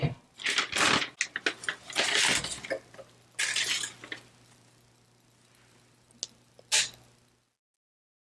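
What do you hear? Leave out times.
Rustling and knocking as a tumbler sublimation heat press is opened and the paper-wrapped tumbler is lifted out.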